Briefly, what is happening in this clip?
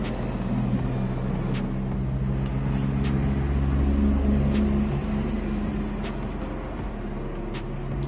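A motor vehicle's engine running close by.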